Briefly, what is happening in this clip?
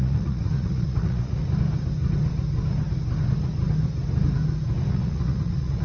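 Nissan R32 Skyline's RB25 turbocharged inline-six idling steadily through a 4-inch exhaust.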